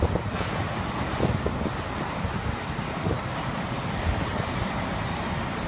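City street traffic noise, a steady rumble and hiss, with wind buffeting the microphone in a few low thumps.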